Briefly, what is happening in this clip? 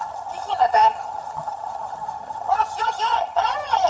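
A young woman's high, wavering vocal cries in short bursts, rising and falling in pitch.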